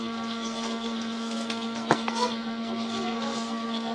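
Steady electric hum of a small motor or appliance, with one sharp click about halfway through.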